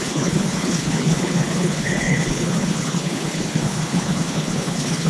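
Steady outdoor background hiss with a few faint, short high bird chirps, a brief one about one and a half seconds in and a small cluster about four and a half seconds in.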